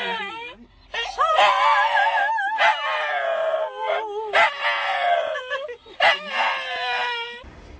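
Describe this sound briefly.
A small white-and-tan terrier howling along with a woman's voice, in long wavering notes broken by short pauses.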